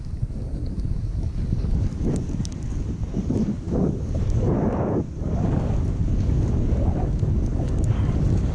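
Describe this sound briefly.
Wind buffeting an action camera's microphone while riding downhill on a ski slope, a steady low rumble. Edges scraping over packed snow come and go through it in uneven swells.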